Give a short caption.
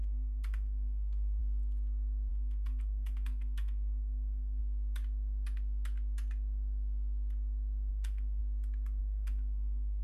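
Computer keyboard typing.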